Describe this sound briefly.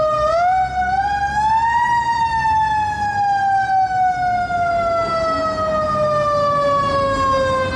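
Fire engine siren wailing over the truck's engine. Each wail sweeps up quickly, holds briefly.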